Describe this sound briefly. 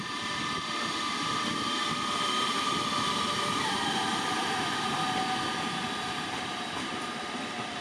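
DB Class 146 electric locomotive (Bombardier TRAXX) hauling a double-deck regional train past.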